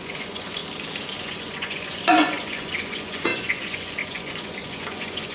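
Fish pieces shallow-frying in a little oil in a nonstick pan, with a steady sizzle and crackle. A wooden spatula works the pieces, and there is one brief louder sound about two seconds in.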